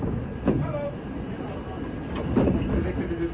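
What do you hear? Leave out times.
Budd R32 subway car heard from inside while running: a steady rumble with irregular knocks and clatter from the wheels over the rails, and a faint steady whine.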